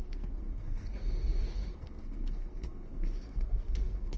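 Hands twisting a plastic mounting base onto a threaded air-assist fitting: faint scattered clicks and handling noise, with a brief scrape about a second in.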